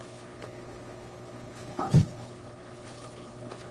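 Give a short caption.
Two cats wrestling: faint scuffles and a few light clicks.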